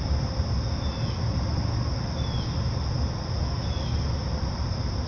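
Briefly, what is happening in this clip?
Crickets singing in a steady, continuous high trill.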